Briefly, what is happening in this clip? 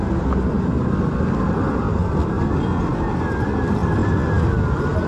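Street traffic: engines of passing cars and auto-rickshaws running steadily.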